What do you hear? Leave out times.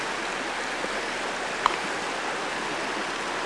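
Creek water flowing, a steady rush of noise.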